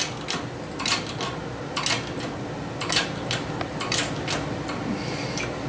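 Hydraulic bottle-jack shop press being worked, with sharp metallic clicks about once a second as it pushes a new wheel-bearing race into a brake rotor hub. A steady low hum runs underneath.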